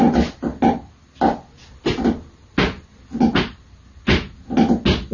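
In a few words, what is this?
voice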